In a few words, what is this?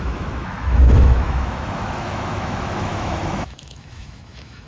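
rain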